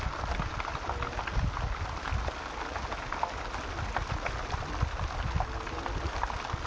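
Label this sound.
fountain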